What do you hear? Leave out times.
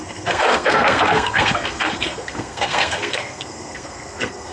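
Sawdust-based cow-manure compost pouring from a bagging hopper into a plastic sack.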